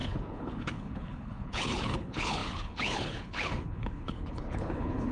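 A corded drill turns a 100 mm earth auger into gravelly soil. The motor runs with several louder, grinding surges about half a second apart in the middle, its pitch sweeping up and down as the auger bites and frees.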